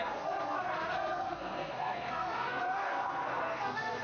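People talking, with several voices overlapping in chatter.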